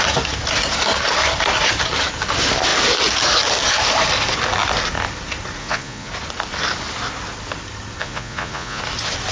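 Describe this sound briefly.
Cardboard phone box being handled: flaps and inner tray folded and slid.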